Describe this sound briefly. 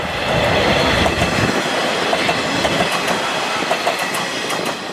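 KiHa 40-series diesel railcar passing close by, its wheels clacking over the rail joints as it goes by.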